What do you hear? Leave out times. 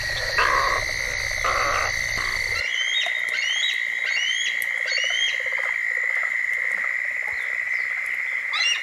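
A bald eagle calling: short series of about four high, rising chirped notes, repeated several times over a steady high-pitched background chorus.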